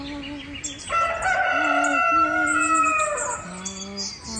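A rooster crowing once, one long call of about two and a half seconds that starts about a second in and falls in pitch at the end.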